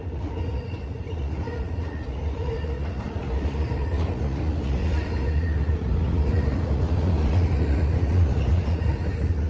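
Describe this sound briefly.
BNSF intermodal freight train's trailer and double-stack container cars rolling past: a steady low rumble of wheels on the rails, with a faint steady whine and occasional higher wheel squeals over it.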